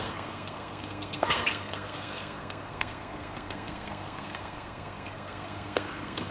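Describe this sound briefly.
Hot oil sizzling in an electric deep fryer at 180 °C as balls of oliebol batter fry.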